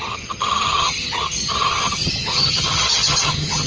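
Sun conure chick giving a quick cluster of short, high-pitched squeaks about three seconds in, over faint background noise.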